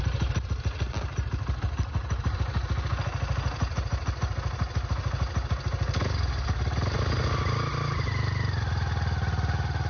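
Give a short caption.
Bored-up Honda CRF single-cylinder motorcycle engine running steadily.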